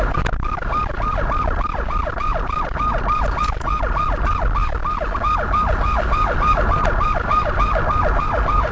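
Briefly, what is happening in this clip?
Emergency-vehicle siren wailing in a fast, continuous warble, loud, over steady low road and engine rumble from a car at highway speed.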